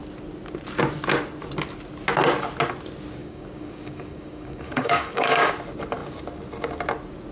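A leather belt with a gold-finish metal buckle being handled and set down on a table: a few scattered metallic clinks and knocks in small clusters, the loudest about two and a half and five and a half seconds in.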